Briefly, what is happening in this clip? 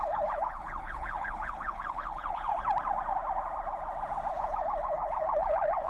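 Police vans' sirens sounding together in a fast warbling yelp, with a few long falling sweeps as the sirens change pattern or wind down, over a low engine hum.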